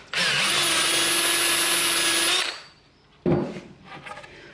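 Cordless drill boring a hole into a hickory bowl blank through a round template, running at steady speed with a constant whine for about two and a half seconds, then stopping. A single knock follows about a second later.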